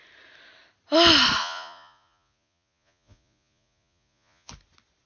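A woman's long exasperated sigh: a breath in, then a loud voiced exhale that rises and falls in pitch and trails off. Later come a faint click and then a sharper click near the end.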